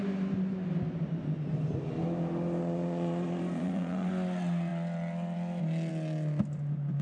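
Classic rally car engine running hard and loud, its note climbing and dipping as the revs change.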